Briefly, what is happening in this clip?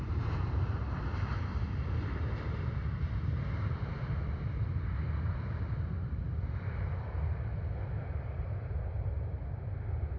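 Jet engines of a Boeing 737 rolling along the runway.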